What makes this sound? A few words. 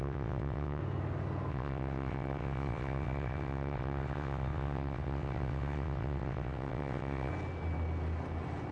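tank engine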